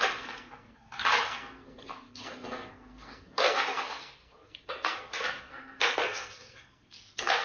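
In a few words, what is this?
eating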